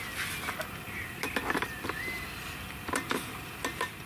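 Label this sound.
rifle scope mount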